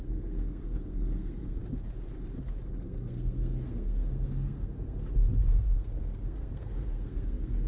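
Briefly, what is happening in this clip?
Steady low road and tyre rumble of a BMW i4 M50 electric car on the move.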